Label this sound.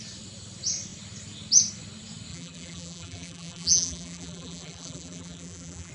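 bird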